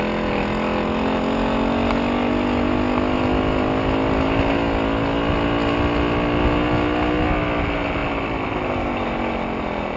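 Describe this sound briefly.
VéloSoleX moped's small two-stroke engine running steadily under way.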